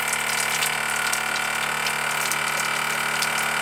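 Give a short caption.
Small electric water pump running steadily with an even hum, feeding the shower, over the hiss and splash of shower water.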